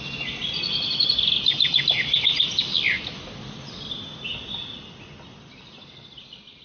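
Birds chirping: a run of rapid, loud high-pitched chirps about one to three seconds in, ending in a falling note, then fainter calls that fade away.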